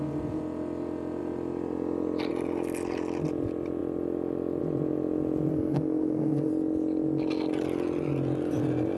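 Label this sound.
motor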